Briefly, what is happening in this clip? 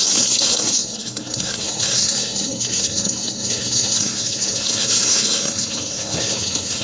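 Liquid gushing from a pipe into the open tap-changer compartment of a power transformer, frothing as the compartment fills.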